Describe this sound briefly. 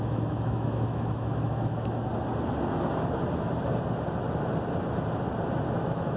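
Steady engine drone and road noise from inside a vehicle cruising at highway speed, with a low, even hum beneath the tyre rush.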